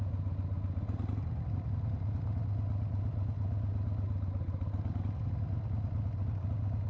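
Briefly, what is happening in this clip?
Motorcycle engine running steadily at low revs while the bike rolls slowly along, its exhaust pulsing evenly with no revving.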